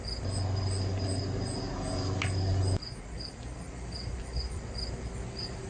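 Crickets chirping steadily at a high pitch, about two chirps a second. Under them a low steady hum runs through the first half and cuts off sharply about three seconds in, with a short high blip just before it stops.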